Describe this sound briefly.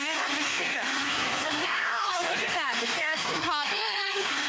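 NutriBullet Veggie Bullet electric food processor's motor running steadily with a constant hum while its shredding blade shreds cabbage fed down the chute.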